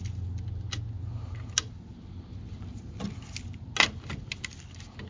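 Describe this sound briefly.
Hand tools and nuts on a gauge's terminal studs.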